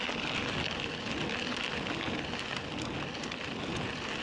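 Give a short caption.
Bicycle tyres rolling fast over a gravel track: a steady crunching hiss with many small ticks and rattles from stones and the bike.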